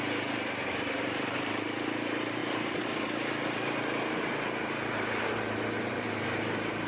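Small motorbike engine running steadily under a rider, with wind and road rush on the microphone.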